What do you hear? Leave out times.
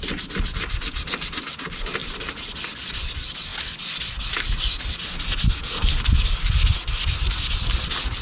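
Hand sanding a knife part with fine sandpaper: a steady, faint scratching of repeated back-and-forth strokes.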